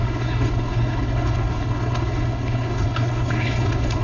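Steady low electrical hum from the recording setup, with a few scattered sharp clicks from a computer mouse and keyboard as a web page is clicked through and text is typed.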